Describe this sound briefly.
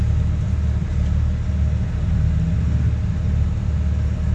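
Ford F-450 pickup's engine running with a steady low rumble as the truck crawls slowly over a rough dirt trail.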